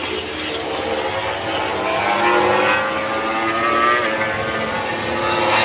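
MotoGP racing motorcycles running at high revs on the circuit, their engine notes rising as they accelerate. The sound gets louder about halfway through and again near the end.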